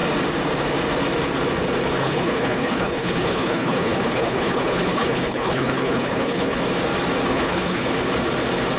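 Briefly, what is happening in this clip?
Race car's four-cylinder engine heard from inside the cabin, running steadily at part throttle at safety-car pace, its pitch drifting gently up and down with small throttle changes.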